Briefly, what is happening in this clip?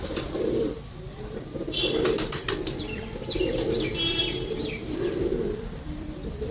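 Pigeons cooing over and over in low murmuring calls.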